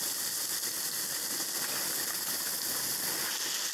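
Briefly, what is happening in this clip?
Small waterfall's spray pouring and splashing steadily.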